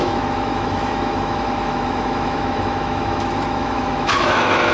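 Steady hum of a running workshop machine. About four seconds in, a louder machine sound starts suddenly and keeps going.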